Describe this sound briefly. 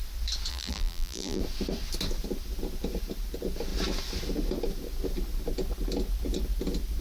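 Hands handling the fuel tank's pump-and-sender unit and its fuel line fittings through the floor hatch.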